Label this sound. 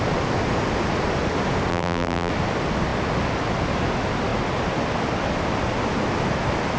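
waterfall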